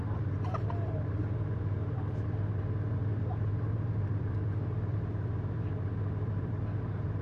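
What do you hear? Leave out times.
A large engine running steadily with a low, even hum.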